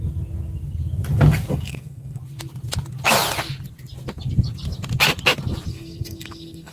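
Handling noise from fitting a bit into a corded power drill's chuck: a few sharp clicks and knocks of metal and plastic, with a short rasp about halfway through, over a low hum.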